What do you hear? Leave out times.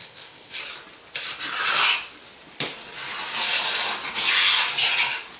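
A metal spoon stirring and scraping thick, fully cooked hot-process soap around the crockpot's ceramic insert, in several scraping strokes with a few sharp clicks of spoon against crock.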